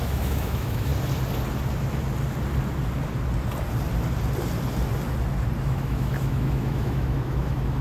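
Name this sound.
wind and waves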